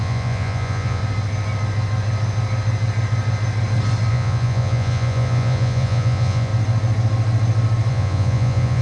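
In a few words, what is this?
train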